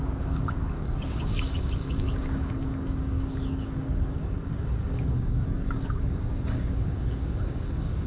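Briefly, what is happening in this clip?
Steady, high insect chorus.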